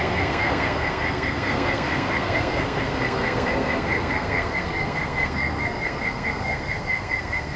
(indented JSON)
{
  "title": "Currumbin QLD, Australia - Sounds of the night",
  "date": "2015-03-27 18:45:00",
  "description": "This was recorded in my garden on a warm night in March. The sun had set. We live in between a creek and hinterland and also close to an airport. Crickets, dogs barking, planes, traffic, geckos, someone in the house typing on their laptop. Recorded on a Zoom H4N.",
  "latitude": "-28.14",
  "longitude": "153.48",
  "altitude": "5",
  "timezone": "Australia/Brisbane"
}